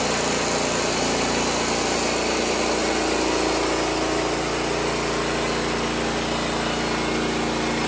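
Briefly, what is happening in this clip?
An engine running steadily.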